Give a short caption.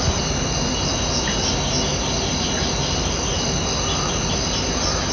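Chorus of night insects: several steady high-pitched trills with short chirps repeating over them.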